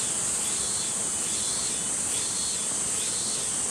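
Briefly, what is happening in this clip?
Summer cicadas chorusing.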